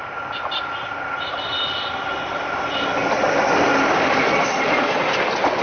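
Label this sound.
passenger train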